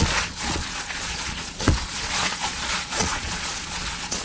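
A hand in a plastic glove kneads and tosses seasoned dried radish strips in a stainless steel bowl, making irregular wet squishing and crinkling strokes, several a second, with a sharper knock about two seconds in.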